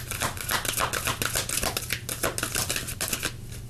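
A deck of oracle cards being shuffled by hand: a fast run of light clicks and slaps of card stock that stops about three and a half seconds in.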